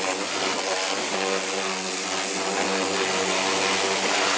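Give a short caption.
Kärcher K2.900 Silent pressure washer running: the motor and pump hum steadily under the hiss of the water jet striking a utility sink.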